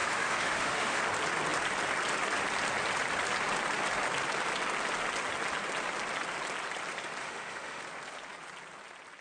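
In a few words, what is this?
applause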